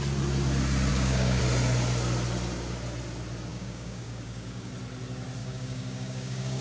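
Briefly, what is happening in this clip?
Motor vehicles driving past.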